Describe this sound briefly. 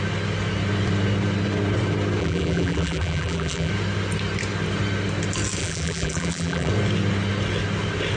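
Crisp batter-fried spinach leaves crackling as fingers press and break them.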